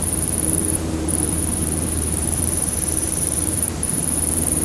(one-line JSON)
{"title": "Erlangen, Deutschland - grasshoppers", "date": "2012-08-31 16:13:00", "description": "sunny afternoon, grasshoppers - olympus ls-5", "latitude": "49.60", "longitude": "10.95", "altitude": "294", "timezone": "Europe/Berlin"}